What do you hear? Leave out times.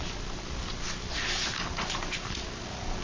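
Pages of a paperback book being turned and pressed flat by hand: paper rustling and sliding.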